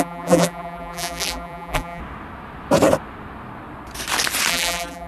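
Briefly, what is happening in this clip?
Paper being handled on a tabletop: a series of short brushes and taps as sheets are laid down and pressed.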